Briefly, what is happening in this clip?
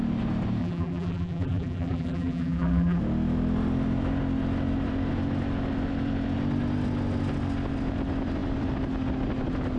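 Engine of a Can-Am Maverick side-by-side running under way.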